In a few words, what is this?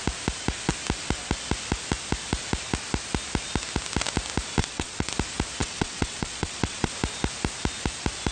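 static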